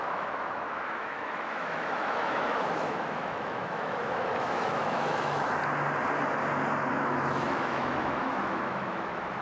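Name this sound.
fire truck engine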